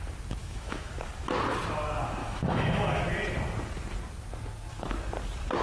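Tennis balls being hit on an indoor court. There is a sharp racket-on-ball strike about one and a half seconds in and another just before the end, each echoing briefly in the hall. Lighter footfalls sound on the court in between.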